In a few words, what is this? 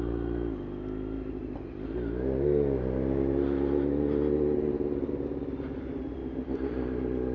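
motorcycle engine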